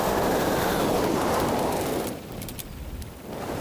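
Two-stroke Moster 185 paramotor engine cutting out in flight, its sound falling away over about two seconds and leaving a low rumble of wind. The engine has died because the kill switch was hit, as the pilot thinks.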